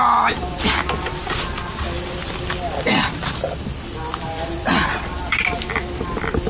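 Insects chirring steadily in a fast, high, pulsing trill, with a few brief louder sounds cutting in, the loudest about half a second in.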